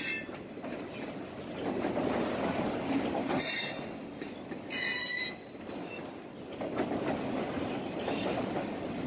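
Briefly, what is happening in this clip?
Freight train of autorack cars rolling steadily past, the wheels rumbling and clattering on the rails, with several short high-pitched wheel squeals breaking in at irregular intervals.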